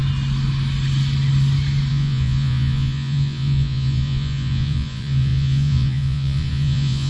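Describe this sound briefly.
Diesel engine of a Tata 3718 tipper truck running as the loaded 14-wheeler crawls over rough dirt ground, a steady low drone with no change in pitch.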